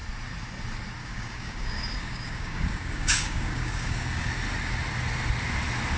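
Diesel train approaching, its engine rumble and running noise growing steadily louder. A single sharp click about halfway through.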